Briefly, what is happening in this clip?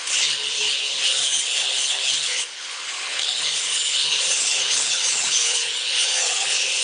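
Handheld angle grinder grinding the edge of a steel machete blade.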